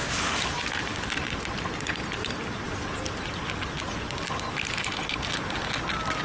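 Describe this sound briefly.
Two cats crunching dry kibble: faint, irregular crisp crunches and clicks as they chew.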